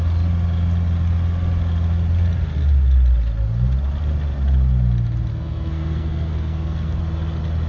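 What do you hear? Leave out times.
Jeep engine running steadily as it drives on soft sand, heard from inside the cabin.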